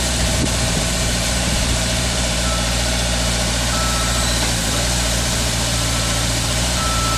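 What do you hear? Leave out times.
Truck-mounted forklift's engine running steadily, shifting pitch a couple of times.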